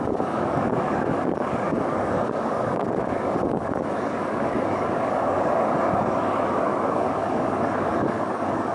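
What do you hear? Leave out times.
Distant Union Pacific GE AC4400CW diesel locomotives under power, a steady drone, climbing a steep grade with an empty coal train.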